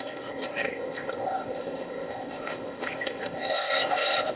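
Hot sugar syrup poured from a steel saucepan into a glass bowl of water, trickling and dripping, louder near the end.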